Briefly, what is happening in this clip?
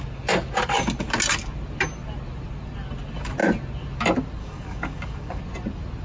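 Battery hold-down bracket being fitted over a car battery.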